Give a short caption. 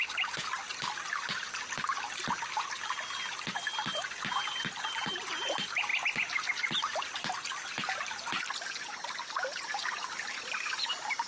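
A small stream trickling steadily, with birds chirping now and then. Over it come many sharp, irregular knocks and taps as bamboo poles are worked with a hand tool.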